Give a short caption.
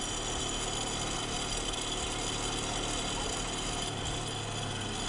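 Kawasaki Versys 250 motorcycle's parallel-twin engine running under way.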